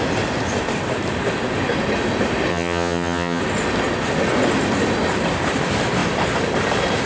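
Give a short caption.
Freight cars rolling past: a steady rumble and clatter of steel wheels over the rails.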